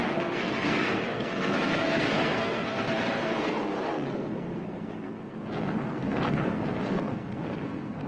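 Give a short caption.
Propeller warplane engine noise, a dense drone that swells and ebbs.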